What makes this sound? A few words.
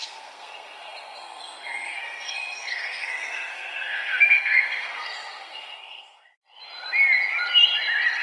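birds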